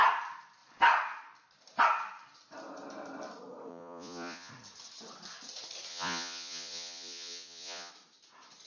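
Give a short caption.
Shih Tzu giving play barks.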